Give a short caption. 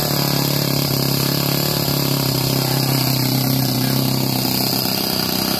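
Small model-aircraft engine on an RC float plane starting up abruptly and running steadily.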